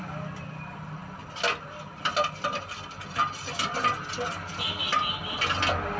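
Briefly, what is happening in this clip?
A spoon clinking and scraping against a metal container as ground garam masala paste is mixed with water.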